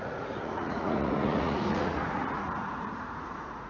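A car driving past on the road, its noise swelling to a peak about two seconds in and then fading away.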